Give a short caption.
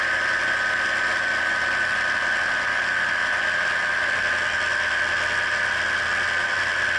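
Paramotor engine and propeller running steadily in flight: a constant engine drone with a high whine over it, holding the same pitch and level throughout.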